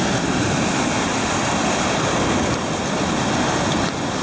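Surf washing up on a pebble beach, a steady rushing.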